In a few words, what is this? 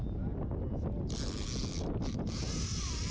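fishing reel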